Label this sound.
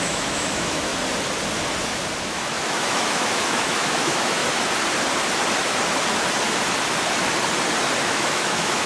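waterfall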